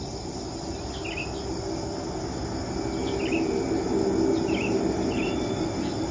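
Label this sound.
jet engine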